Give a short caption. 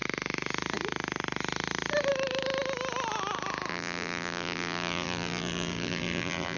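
Motorcycle engine running steadily with a rapid, even chug of firing pulses as it is ridden through floodwater.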